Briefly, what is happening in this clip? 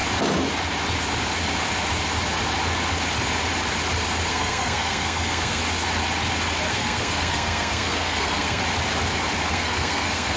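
Sawmill band saw and log carriage running steadily with a fast low rattle while sawing a large mahogany log.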